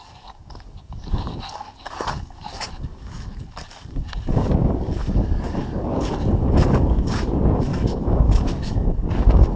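Footsteps on snow, ice and gravel, with scattered scrapes. From about halfway through, wind buffeting the microphone comes in and stays louder than the steps.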